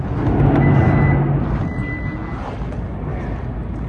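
2018 Kia Sorento's power tailgate closing on its electric struts, the motor running steadily. Two high warning beeps sound as it starts down: a longer one about a second in, then a shorter one.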